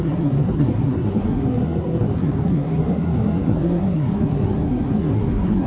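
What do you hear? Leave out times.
Steady cabin noise inside a Boeing 787-9 airliner in flight: an even low rumble of airflow and the Rolls-Royce Trent 1000 engines, unchanging throughout.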